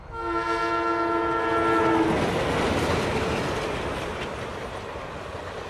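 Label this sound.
train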